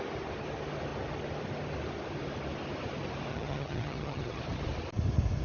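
Steady rushing outdoor background noise. A little over four and a half seconds in it cuts to a lower, uneven rumble with a few louder bumps.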